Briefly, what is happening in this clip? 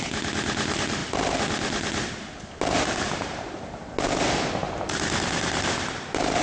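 Reenactment gunfire with blank rounds: machine-gun bursts and rifle shots in rapid, overlapping volleys, broken by a few short lulls.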